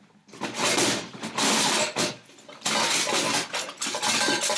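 Metal objects clattering and crashing off-screen in repeated bursts as someone rummages for a tool.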